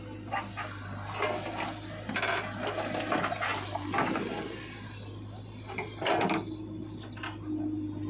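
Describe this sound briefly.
JCB 3DX backhoe loader's diesel engine running steadily as its bucket scrapes and grinds through dry soil and clods, with scattered knocks and clatter of the steel bucket and arm.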